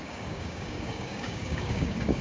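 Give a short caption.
TasRail container wagons of a freight train rolling past as the train pulls out: a steady rumble of steel wheels on the rails, broken by irregular clanks and knocks from the wagons.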